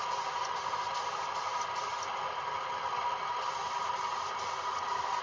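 Gravity-feed air spray gun hissing steadily as it sprays silver enamel base coat, with a steady whistling tone through the hiss.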